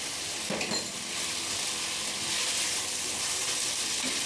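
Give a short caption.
Glutinous rice sizzling as it stir-fries in a non-stick pan.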